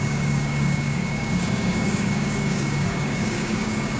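A steady low mechanical hum under a constant hiss and a thin high whine, with a few faint, brief scraping sounds.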